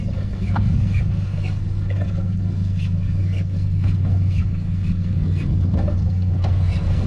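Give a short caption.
Small fishing boat's engine running steadily, with water splashing and lapping against the hull.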